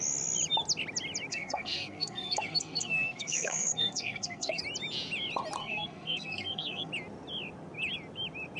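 Several birds chirping in a busy chorus of short, high rising and falling calls, thinning a little in the second half.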